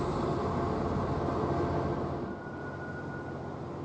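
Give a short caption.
Renfe Class 594 two-car diesel multiple unit departing and running past, its diesel engine working loudly under power.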